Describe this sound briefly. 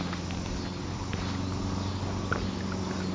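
Footsteps of a hiker walking on a wet paved trail.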